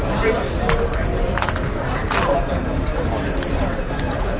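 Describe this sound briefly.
Sharp little clicks of casino chips and playing cards being handled and dealt onto a felt blackjack table, over a low murmur of background voices.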